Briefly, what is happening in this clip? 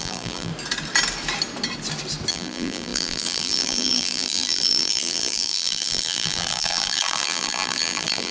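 Ceremonial shooting-club chains of office jingling as they are handled and put on.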